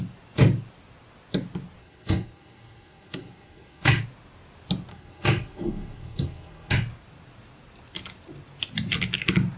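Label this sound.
magnetic balls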